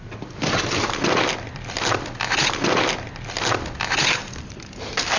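Hands rummaging through a handbag, its contents rustling and crinkling in a run of irregular rustles that start about half a second in.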